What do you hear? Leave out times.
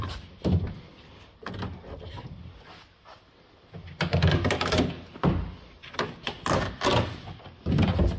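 Irregular knocks, taps and rustling from hands and a glove handling the bare sheet-metal body shell of a stripped car, with footsteps as the person moves around it. The sounds come in two spells with a short lull between.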